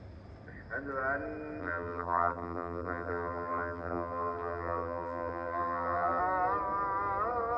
Marina Kalkan, Turkey - 915c Muezzin call to prayer (early morning)
Recording of an early morning call to prayer
AB stereo recording (17cm) made with Sennheiser MKH 8020 on Sound Devices MixPre-6 II.